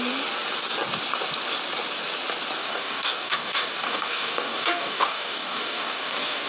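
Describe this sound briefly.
Potato batter frying gently in oil in a nonstick pan, a steady soft sizzle, with scattered clicks and scrapes of a metal spoon and wooden spatula against the pan as the batter is spread.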